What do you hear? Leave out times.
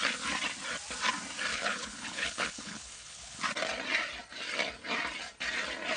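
Metal spatula scraping and stirring around a large metal wok, tossing ground spices and paste as they fry, in rapid uneven strokes with a few short pauses.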